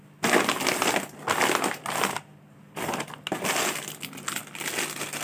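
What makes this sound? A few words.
plastic bag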